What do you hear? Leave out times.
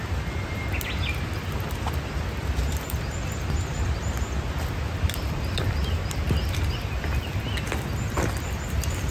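Wood fire burning in a small folding fire pit, crackling with scattered sharp pops over a steady low rumble.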